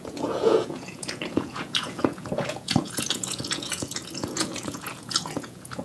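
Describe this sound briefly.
Close-miked eating sounds of a person slurping and chewing sauce-coated spicy stir-fried instant noodles: wet, sticky mouth smacks and clicks.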